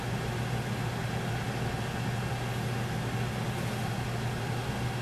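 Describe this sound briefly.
A steady low hum with an even hiss.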